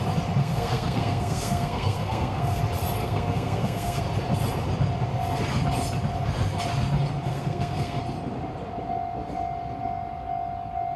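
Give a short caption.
A twin-engined DD51 diesel locomotive hauling a freight train past, its engines droning under a rising and falling rumble.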